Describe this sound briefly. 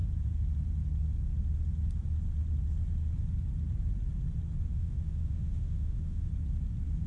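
A steady low rumble, strongest in the deep bass, with a few faint ticks.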